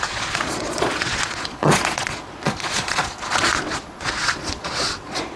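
Clear plastic film crinkling and crackling as a fermented pork log is rolled tight in it by gloved hands, in scattered small rustles with one sharper knock about two seconds in.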